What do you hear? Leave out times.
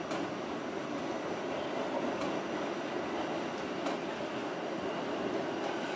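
Inside an R68 subway car under way: steady rumble of the wheels on the track, with a faint steady hum and a few sharp clicks of the wheels over rail joints.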